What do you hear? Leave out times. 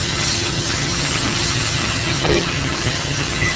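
Soy-sauce braising liquid boiling hard in a frying pan around pork belly, a steady sizzle and bubbling as the sauce reduces to a glaze over high heat, with a few light knocks of chopsticks turning the meat.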